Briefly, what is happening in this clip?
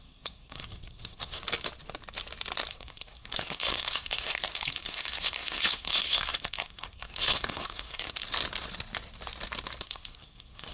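Snack packaging being opened by hand: scattered clicks and scrapes from the cardboard Pretz box.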